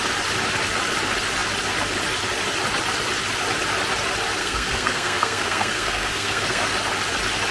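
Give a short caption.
Breaded chicken deep-frying in a pot of hot oil.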